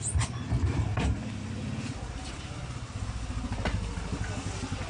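A small engine running steadily with an even low pulse, with a few sharp clicks in the first second and a half, the last one the loudest.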